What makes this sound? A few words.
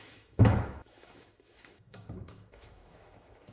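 wooden board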